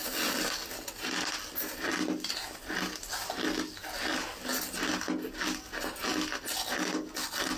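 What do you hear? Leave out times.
A person biting into and chewing a large chunk of crumbly white ice, with crisp crunching.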